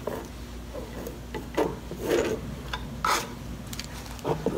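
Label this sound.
paintbrush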